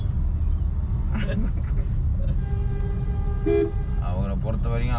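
A vehicle horn sounds once in traffic: a steady tone held for about a second and a half, midway through. Beneath it runs the low rumble of a car driving on the road, heard from inside the cabin.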